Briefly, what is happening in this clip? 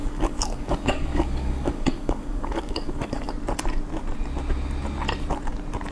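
A person chewing and biting raw whole shrimp close to a clip-on microphone: mouth sounds with many short, irregular clicks.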